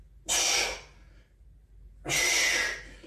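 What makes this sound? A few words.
breathing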